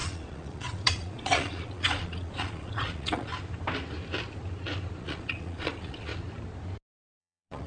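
Crisp crunching of raw celery being chewed, a rapid run of loud snaps that gradually grows softer. The sound cuts out completely for under a second about three-quarters of the way through.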